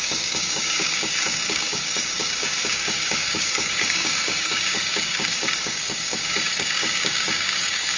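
Jura S8 espresso machine dispensing steamed milk through its fine foam frother, with the frother lever turned down for steamed milk rather than foam. It makes a steady steam hiss over a rapid, regular pulsing from the machine.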